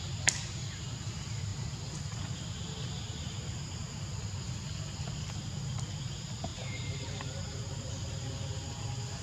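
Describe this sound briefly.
Outdoor woodland ambience.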